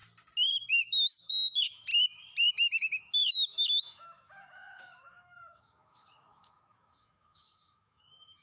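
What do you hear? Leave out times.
Oriental magpie-robin singing.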